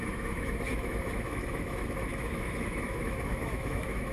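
Steady wind noise on the microphone mixed with water sounds around a fishing boat on a choppy bay, with no distinct event standing out.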